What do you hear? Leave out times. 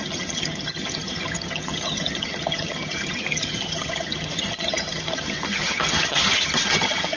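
Shallow woodland stream trickling steadily over stones.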